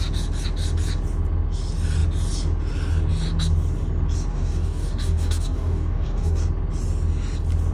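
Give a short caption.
Felt marker tip rubbing back and forth on paper in many short, repeated strokes: a colorless blender marker blending alcohol-marker shading. A steady low hum runs underneath.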